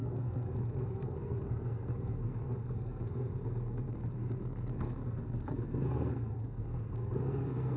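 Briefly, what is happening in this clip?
Onboard sound of a CW 140 pit bike's single-cylinder four-stroke engine being ridden hard on track, the engine note repeatedly rising under acceleration and dropping as the throttle is eased.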